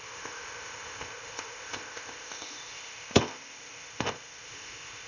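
Small ticks of hand tool work on a battery hold-down strap in a plastic kids' ride-on car body, with two sharp knocks about three and four seconds in, the first the louder, over a steady low hum.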